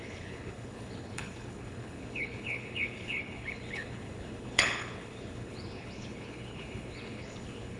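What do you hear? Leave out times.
Kitchen prep sounds over a low steady hum.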